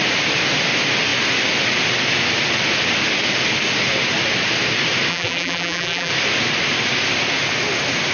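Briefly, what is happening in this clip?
River rapids and waterfall rushing: a steady, even hiss of falling water.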